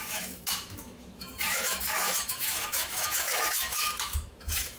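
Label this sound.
spatula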